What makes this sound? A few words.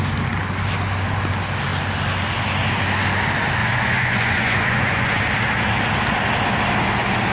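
sprinkler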